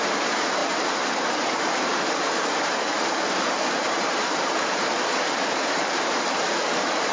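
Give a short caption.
Mountain stream rushing and splashing over rocks in shallow rapids, a steady, even rush of water with no letup.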